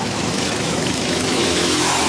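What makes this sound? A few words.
go-kart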